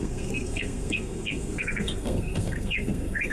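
Forest birds chirping: short high whistled notes at irregular intervals, with a quick run of four similar notes near the end, over a steady low rumble.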